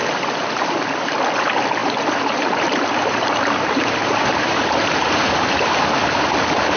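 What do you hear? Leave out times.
A mountain torrent rushing, a steady, even sound of flowing water.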